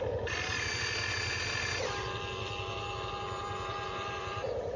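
Electric motors and gearboxes of a Huina 1592 RC excavator whining as the boom lifts a bucket of sand and the upper body swings round; the whine changes pitch about two seconds in.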